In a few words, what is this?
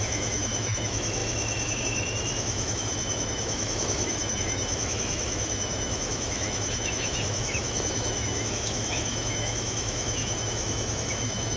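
insects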